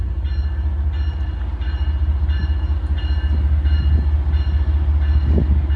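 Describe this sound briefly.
Approaching Norfolk Southern freight train with its diesel locomotive rumbling steadily.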